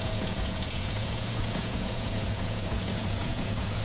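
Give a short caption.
Pork tenderloins sizzling steadily on the hot grates of a charcoal grill, over a faint steady low hum.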